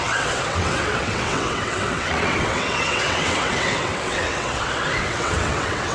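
Several electric radio-controlled buggies racing, their motors whining repeatedly up in pitch as they accelerate, over a steady hiss of tyres and motors. A sharp knock a little before two and a half seconds in, and a steady beep near the end.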